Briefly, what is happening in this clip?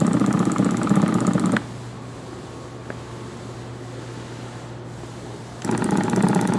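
An automatic soldering machine's drive motors run in two bursts.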